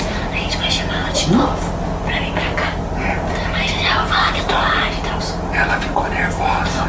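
Whispered conversation between two people, soft and hissy, with a louder spoken word near the end.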